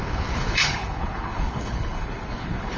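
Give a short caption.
Street traffic: a steady low rumble of passing vehicles.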